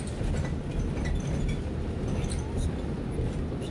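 Steady low rumble of a moving vehicle heard from inside the cabin, road and engine noise on wet pavement, with scattered light rattles and clicks.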